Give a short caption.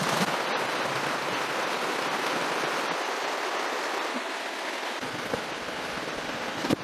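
Dense, rapid crackling and rattling.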